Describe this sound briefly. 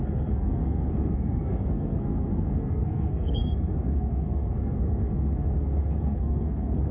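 Steady, loud cabin roar of an Airbus A319-111 climbing out after takeoff: its CFM56-5B turbofan engines at climb thrust together with the rush of air past the fuselage, heard inside the cabin with most of its weight in a deep low rumble.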